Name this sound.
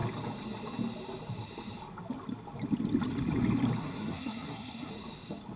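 scuba regulator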